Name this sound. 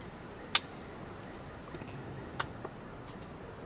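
insect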